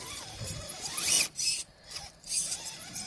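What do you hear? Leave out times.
Electric motor and gearbox of an RC scale rock crawler whining as it is driven in short stop-start bursts, the pitch rising and falling with the throttle, along with scraping as its tyres work over rough rock.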